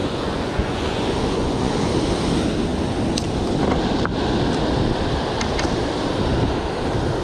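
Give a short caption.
Surf breaking and washing over shoreline rocks, with wind buffeting the microphone.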